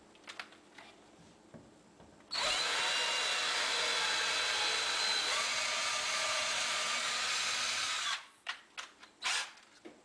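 Cordless drill boring a hole through a wooden cabinet door for a handle, its motor running steadily for about six seconds and then stopping. Light clicks and knocks of the drill being handled come before and after.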